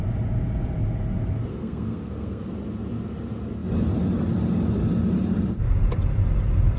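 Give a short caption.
Steady low rumble of road and engine noise inside a car travelling on an expressway.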